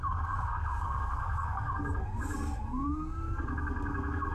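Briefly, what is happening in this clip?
Emergency vehicle siren sounding close by in city traffic.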